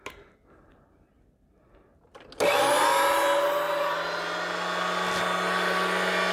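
STX Megaforce Classic 3000 electric meat grinder switched on at its low speed, running empty before any meat is fed. The motor starts suddenly a little under two and a half seconds in and runs with a steady whine.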